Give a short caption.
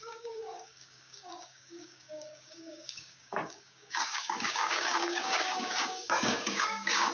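Flat metal spatula stirring and scraping spices in oil around a steel kadai, with many quick scrapes and knocks against the pan.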